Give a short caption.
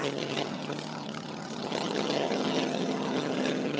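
Racing powerboat engine running hard at high speed.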